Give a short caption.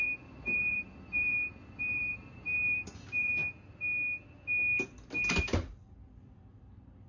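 CRH high-speed train's door-closing warning.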